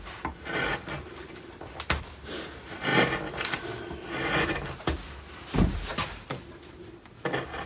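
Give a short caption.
Carving gouge pushed by hand through alder wood: short scraping, slicing cuts in quick runs, with brief pauses between runs.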